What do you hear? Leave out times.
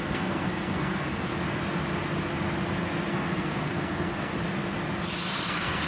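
Kitchen range hood fan running with a steady hum.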